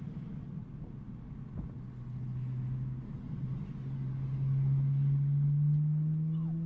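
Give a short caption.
Lexus IS200's 1G-FE straight-six heard from inside the cabin while being driven, running on a standalone Speeduino ECU. The engine note climbs and falls several times as the car accelerates and eases off, with two main pulls.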